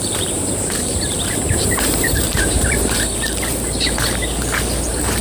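Footsteps on a paved road, a faint irregular tapping, over a steady high insect drone, with a short run of bird chirps about one and a half to two and a half seconds in.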